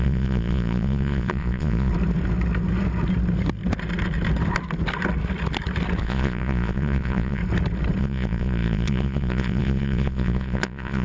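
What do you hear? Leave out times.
Riding noise from a mountain bike on a rough gravel and rock trail: a steady rumble of wind on the camera microphone and tyres on the ground, with frequent small knocks and rattles from the bike.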